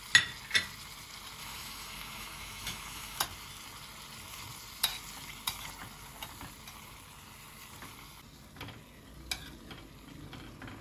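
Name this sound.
frying pan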